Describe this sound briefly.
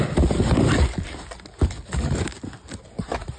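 Plastic packaging rustling and crinkling by hand, with irregular knocks and scrapes, as a potted plant is unwrapped.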